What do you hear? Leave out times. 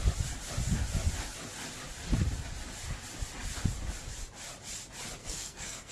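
A surface being scrubbed by hand while cleaning a dog crate: a steady rasping rub.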